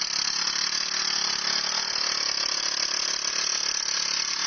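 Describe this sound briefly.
Riding lawn mower's small engine running hard as it drives over grass, growing louder and quieter by turns.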